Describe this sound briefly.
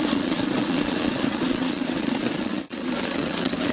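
A few light metallic clicks as a chuck is screwed onto the spindle nose of a small hand-built lathe.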